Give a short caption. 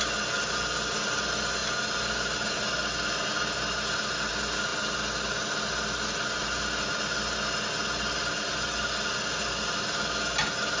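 Benchtop bandsaw blade cutting through the die-cast metal cab of a 1/64-scale model truck.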